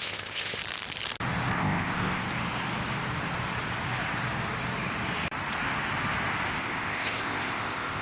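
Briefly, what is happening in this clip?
Rain falling on an umbrella held overhead.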